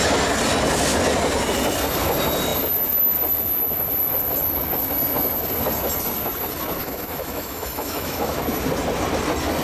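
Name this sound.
freight train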